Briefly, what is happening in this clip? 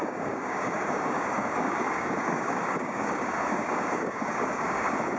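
JR Freight EF66 DC electric locomotive hauling a high-speed container freight train past at speed.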